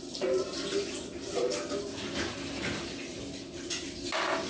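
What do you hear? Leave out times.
Clicks and clatters of small hard plastic and metal parts being handled around a boxed embroidery machine, its loose pieces and power cord, as separate sharp knocks.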